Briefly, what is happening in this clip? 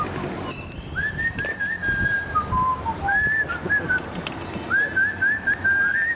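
A tune whistled in short, clear notes, some in quick runs of three or four.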